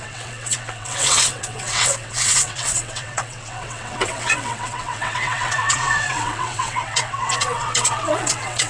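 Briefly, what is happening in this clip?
Eating sounds: metal chopsticks clicking against ceramic bowls and mouth sounds of chewing, as short scattered clicks over a steady low hum.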